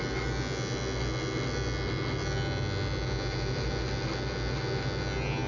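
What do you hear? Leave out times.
Electric hair clipper running with a steady hum and no guard fitted, its bare blades cutting hair down to the skin.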